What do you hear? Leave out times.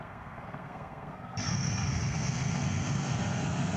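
A military attack helicopter's rotors and engines as it displays in the air.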